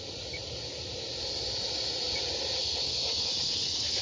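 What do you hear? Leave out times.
Electric ducted fan of a 90mm RC F-22 jet running at low power as it taxis on grass: a steady high-pitched whine over an airy hiss, getting gradually louder as the jet approaches.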